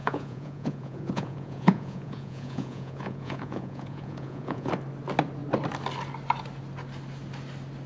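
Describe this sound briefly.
Scattered clicks, knocks and rubbing as gloved hands unclip and handle plastic air-intake parts (air filter housing, mass airflow sensor) in a VW TDI engine bay.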